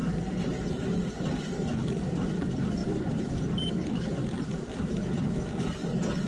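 Treadmill running steadily under a walker: a continuous low rumble of the motor and belt.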